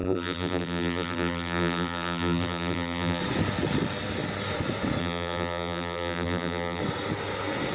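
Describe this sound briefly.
Multirotor agricultural spraying drone.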